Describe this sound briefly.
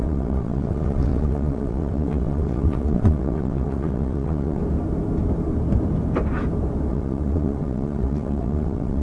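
Steady low engine and vehicle rumble inside the back seat of a police car.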